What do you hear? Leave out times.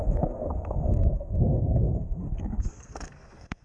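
Seawater heard from a camera held underwater.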